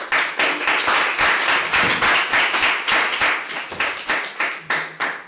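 Audience applauding by hand, a dense patter of claps that tapers off near the end.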